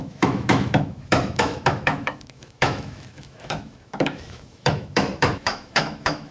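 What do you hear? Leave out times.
A hammer repeatedly taps the handle of a screwdriver set into a dehumidifier's plastic drain port.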